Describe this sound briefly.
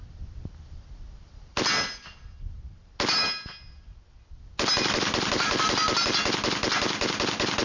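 Romanian RPK-pattern rifle in 7.62×39 firing from its bipod.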